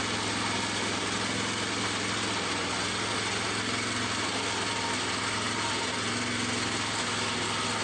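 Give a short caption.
Small gasoline engine of a red rear-tine rototiller running steadily as it churns dry soil, close and loud.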